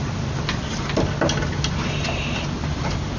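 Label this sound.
levelling knob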